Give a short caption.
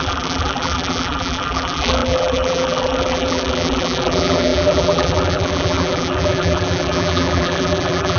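Brastemp Ative BWL11 top-loading washing machine running with a steady hum.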